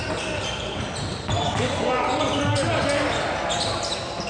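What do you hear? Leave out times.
Basketball game in a large gym: a ball bouncing on the hardwood floor, scattered sharp knocks, and players and spectators calling out, all echoing in the hall.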